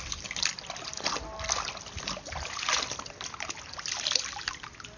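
Water splashing and sloshing in a plastic basin as a toy dump truck is swished about by hand in muddy water, in several uneven surges that die down near the end.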